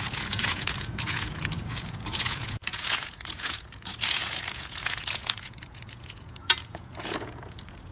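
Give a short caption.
Cooked field snail shells clinking and clattering against a metal ladle and an aluminium wok as they are scooped out and tipped onto a woven bamboo tray, in irregular bursts.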